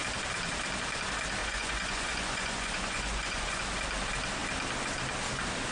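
Linemar J-5322 toy vertical steam engine running, giving a faint, fast, regular ticking that grows fainter near the end. It is fired by a solid-fuel tablet that gives only a tiny flame.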